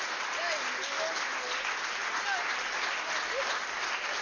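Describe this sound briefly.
Audience applauding steadily: dense, continuous clapping from a full hall.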